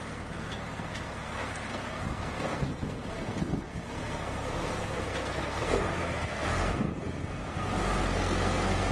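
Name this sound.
truck engine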